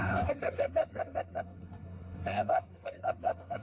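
People laughing in quick 'ha-ha-ha' runs, one starting about half a second in and another about two and a half seconds in, over the low hum of a boat engine idling.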